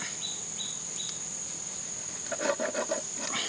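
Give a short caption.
Steady high-pitched insect drone, with scattered knocks and taps of a machete slicing limes on a wooden board.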